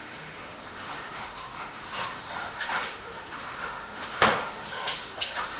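Dogs (labradoodle, Belgian Malinois and lab-weimaraner mix) play-fighting on a tile floor: scuffling, claws clicking and short whimpers and yips, with one sharp, loud sound about four seconds in.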